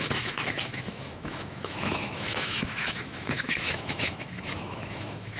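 A stack of Pokémon trading cards handled in the hands: faint rustling of card on card with scattered light, irregular clicks.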